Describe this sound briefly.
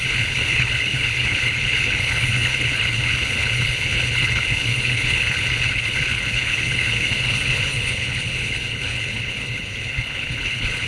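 BMW R1200GS flat-twin engine running steadily while the motorcycle rides along, mixed with wind and road noise.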